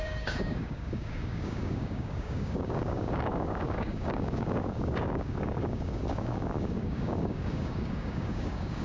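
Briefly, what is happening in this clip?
Wind buffeting the microphone with a loud, steady rumble as a downhill bicycle speeds down a village path.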